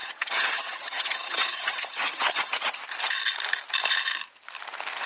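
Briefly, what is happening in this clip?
Dry cat food kibble poured from a plastic bag, the hard pellets rattling and clattering onto a plate in about five pours with short pauses between them.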